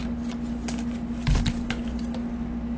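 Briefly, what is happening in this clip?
Scattered light clicks and taps from trading cards and card holders being handled on a desk, over a steady low hum.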